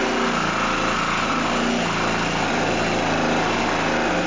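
Yellow cordless reciprocating saw running steadily, its blade cutting through the vanity countertop around the sink.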